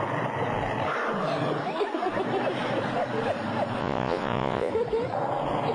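A dog growling and snarling in short spells as it bites at its own front leg, over a steady hiss.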